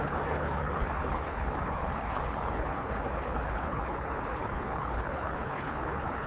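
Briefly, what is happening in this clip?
Busy street traffic: a steady wash of passing cars and engine noise.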